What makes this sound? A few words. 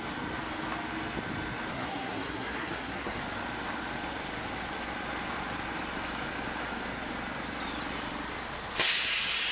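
fountain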